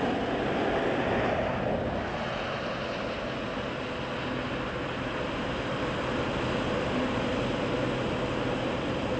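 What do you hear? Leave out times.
Loading machinery running with a steady drone and a constant hum.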